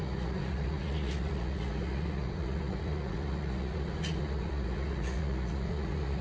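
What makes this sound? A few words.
hum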